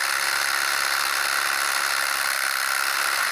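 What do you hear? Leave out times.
Ryobi PSBID01 brushless compact impact driver hammering on a lug nut torqued to 80 ft-lb, through a quarter-inch hex to half-inch adapter and a 19 mm impact socket.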